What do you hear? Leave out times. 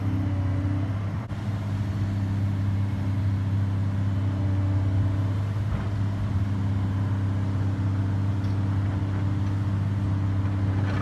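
Caterpillar 330D LN excavator's diesel engine running steadily while the boom and stick hydraulics work.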